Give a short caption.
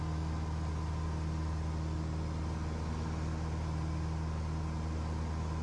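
Steady drone of a single-engine light aircraft's piston engine and propeller, heard from inside the cockpit while climbing after takeoff. It is a constant low hum with several steady overtones, unbroken throughout.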